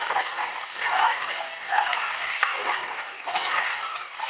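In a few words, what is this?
water splashing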